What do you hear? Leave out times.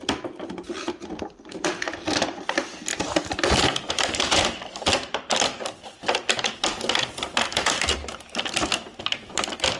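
Toy packaging being opened and handled.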